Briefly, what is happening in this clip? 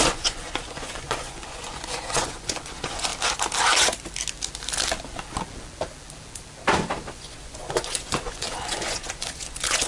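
Clear plastic wrapping on trading-card blaster boxes being torn off and crumpled by hand, in irregular crackling and tearing bursts.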